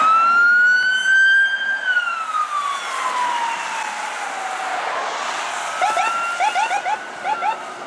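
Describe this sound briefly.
Emergency vehicle sirens wailing in slow rising and falling sweeps.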